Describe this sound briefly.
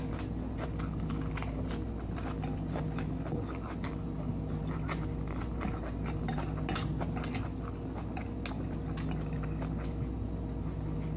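Close-up chewing and biting of food, stir-fried rice noodles and crisp raw leafy greens, with scattered crunches and small clicks. A low steady hum runs underneath.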